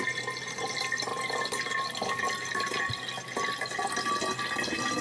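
Water pouring from a plastic bottle into a thick-walled aluminium soda siphon, with a faint tone that rises slightly as the siphon fills.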